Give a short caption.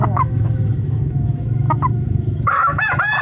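Gamecock roosters clucking a few times.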